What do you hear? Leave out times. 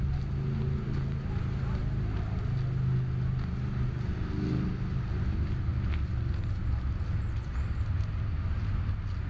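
Outdoor city ambience: a steady low rumble of distant road traffic, with faint voices now and then.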